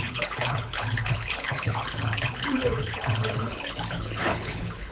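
Water splashing and bubbling in a turtle aquarium, from the filter's outflow pouring into the tank, over a low repeating pulse.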